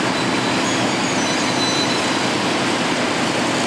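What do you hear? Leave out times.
DAF 95 lorry's diesel engine running steadily as the tractor unit pulls the heavy low-loader slowly.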